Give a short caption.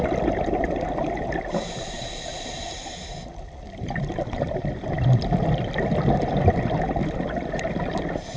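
Scuba diver breathing through a regulator underwater.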